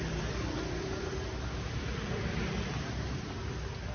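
Steady street ambience beside a wet road: an even hiss with a low rumble of passing motorbike and car traffic.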